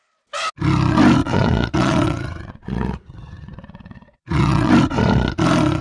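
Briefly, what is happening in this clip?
A leopard calling: two bouts of harsh, rasping roars, about four strokes each, each bout trailing off into softer, quicker rasps. This is the leopard's sawing call. Before it.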